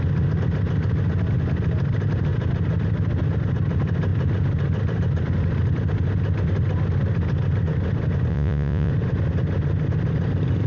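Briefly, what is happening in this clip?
Motorcycle engine running steadily on the move.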